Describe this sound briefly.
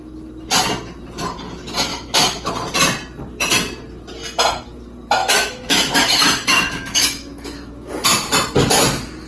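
Kitchen clatter: dishes and cutlery clinking, with knocks and thumps, in a string of separate sharp sounds.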